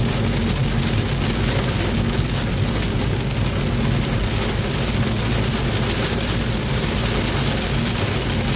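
Heavy rain on a car's windscreen and roof, with steady road and engine rumble, heard from inside the moving car.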